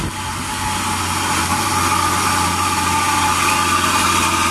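Diesel engine of a Mitsubishi Fuso FN dump truck running steadily with a deep drone as the truck drives up and passes close by, growing a little louder. Hino 500 dump trucks follow behind it.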